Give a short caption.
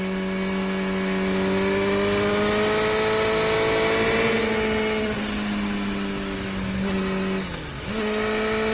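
Motorcycle engine heard from on board the bike.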